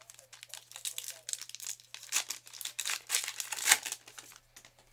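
A 2023 Topps Archives baseball card pack's wrapper being torn open and crinkled by hand: a run of crackling rustles lasting a few seconds, loudest about four seconds in.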